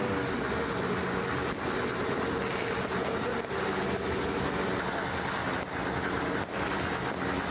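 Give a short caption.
Fireworks going off in dense succession: a continuous din of many overlapping bangs and crackles.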